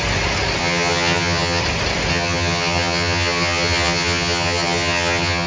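Steady low rumble of motor vehicle engines on a flooded road, with an even hiss over it and no distinct events.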